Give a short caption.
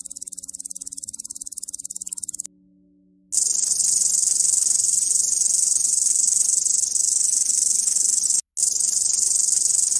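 High-pitched insect stridulation in the manner of crickets.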